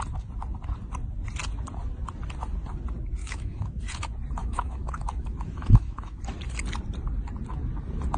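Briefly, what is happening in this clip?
Baby macaque biting and chewing a strawberry: irregular wet smacks and crunches.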